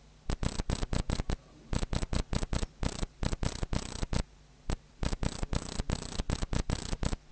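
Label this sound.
static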